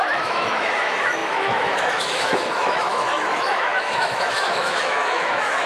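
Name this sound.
basketball bounce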